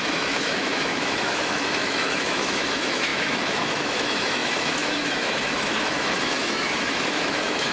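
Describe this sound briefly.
Freight train of refrigerated boxcars rolling past: a steady, loud rumble of steel wheels on rail, with a few clicks as the wheels cross the rail joints.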